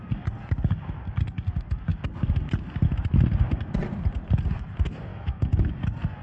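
Massed black-powder musket fire: a dense, irregular crackle of shots and heavy low thumps, with men shouting among it.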